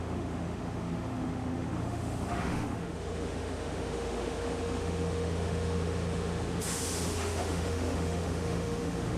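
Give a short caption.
Air-operated passenger doors of a Sanyo Electric Railway 3050-series commuter car.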